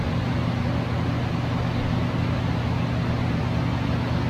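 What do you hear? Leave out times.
Steady low machine hum.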